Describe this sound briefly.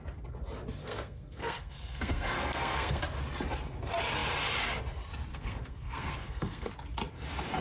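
Close-up unboxing handling noise: a cardboard shipping box is opened, its flaps and sides rubbing and rustling. A wrapped parcel slides out, its wrapping crinkling, with clicks and knocks on the tabletop.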